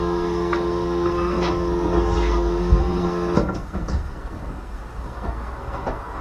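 Car's electric fuel pump humming steadily with the ignition on, then cutting off abruptly about three seconds in.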